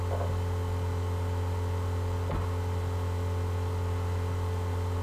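Steady low electrical hum in the recording, with one faint click about two and a half seconds in.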